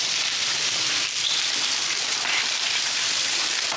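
Steady pattering hiss of water dripping and trickling inside a wet railway tunnel, with a couple of sharp clicks.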